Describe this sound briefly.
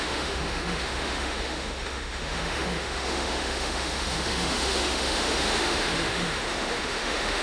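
Steady rush of heavy rain on a moving car and its tyres on a flooded road, heard from inside the cabin, over a low road rumble.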